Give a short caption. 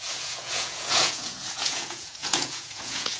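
Shih Tzu puppies playing tug with a cloth: rustling fabric and scuffling paws on artificial turf and a stone floor.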